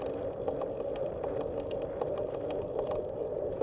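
Bicycle riding on asphalt, heard from a camera mounted on the bike: a steady tyre-and-road hum with frequent small clicks and rattles, and a sharper knock near the end.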